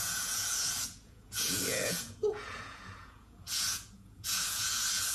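Aerosol can of Got2b Glued spray misting a wig cap in four hisses: one of about a second, a shorter one, a brief one, then a longer one near the end.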